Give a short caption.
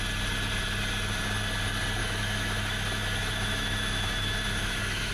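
Helicopter engine and rotor running steadily, heard from inside the cabin: a low, pulsing rotor thrum with a steady high whine over it.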